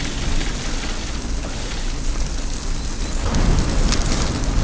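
E-bike tyres rolling over a muddy, gritty dirt trail, a steady crackling hiss, with wind rumbling on the microphone.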